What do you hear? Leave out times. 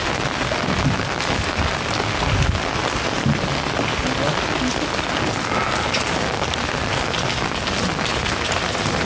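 Steady rain falling on a canal, a dense even hiss of drops.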